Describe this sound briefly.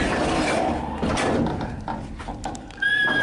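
Manually operated up-and-over garage door being hauled open by hand, rumbling and scraping as it runs up its tracks.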